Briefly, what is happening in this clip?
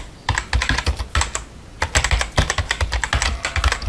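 Computer keyboard typing: a fast, steady run of key clicks with a few brief pauses, keeping time with title text typing itself out letter by letter.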